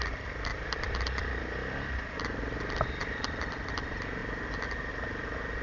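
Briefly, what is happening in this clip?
Enduro motorcycle engine running at low speed.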